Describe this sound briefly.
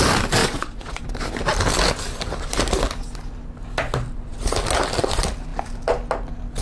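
Kraft-paper Amazon mailer bag being torn open and crinkled as its contents are pulled out: irregular loud bursts of paper rustling and tearing.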